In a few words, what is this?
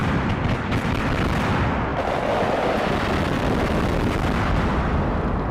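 fireworks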